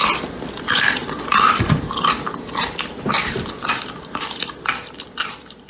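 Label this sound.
chewing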